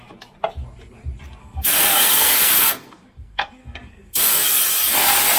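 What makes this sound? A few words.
air tool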